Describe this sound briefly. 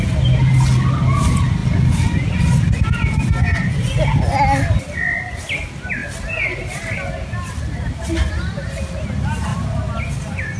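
Outdoor ambience with birds chirping.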